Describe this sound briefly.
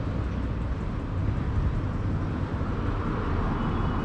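Road traffic on a city street: a steady rumble of cars.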